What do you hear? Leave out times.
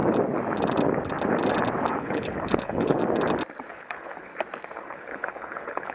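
Mountain bike rolling over a gravel trail: wind buffeting the microphone and a fast clatter of small clicks from the tyres and bike.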